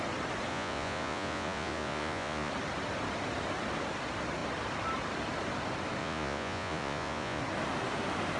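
Fast-flowing muddy floodwater rushing past, a steady unbroken noise.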